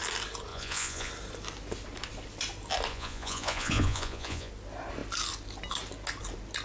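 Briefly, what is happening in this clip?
A person chewing and biting mouthfuls of rice and curry eaten by hand, close to the microphone.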